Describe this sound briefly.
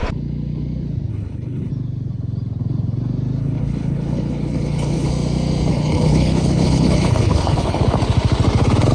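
Honda CRF250 Rally's single-cylinder engine riding a rough, rocky dirt track. First heard from on the bike.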